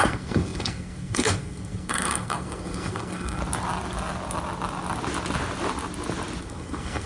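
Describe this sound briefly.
A cat batting a small ball around: scattered sharp clicks and knocks of the ball hitting the floor and door.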